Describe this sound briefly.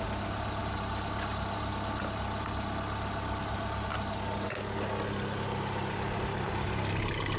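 Opel Astra G's 1.6-litre 16-valve X16XEL Ecotec four-cylinder engine idling steadily.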